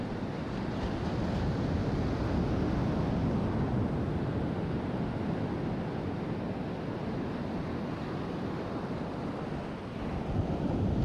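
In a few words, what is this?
surf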